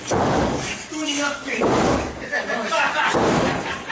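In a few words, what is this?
wrestling ring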